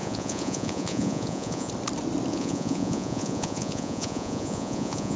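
Kelpies bounding through deep snow, their paws landing in soft thuds and crunches, over a steady low rush of outdoor background noise with scattered small clicks.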